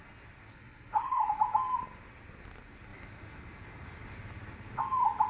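Zebra dove (perkutut) cooing: two phrases of quick stuttered coo notes, each about a second long, the second starting about four seconds after the first.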